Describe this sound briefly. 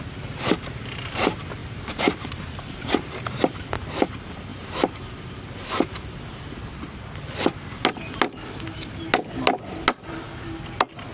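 Cleaver chopping on a thick wooden cutting board: single sharp knocks at an uneven pace, about eighteen in all, as it slices through a fresh ginger-like root.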